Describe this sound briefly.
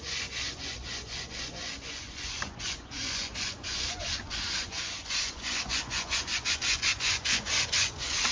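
Hand sanding the painted steel roof of a widebeam canal boat.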